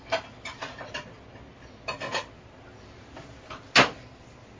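Kitchenware handled on a counter: a few light clicks and taps, then one sharp knock about four seconds in.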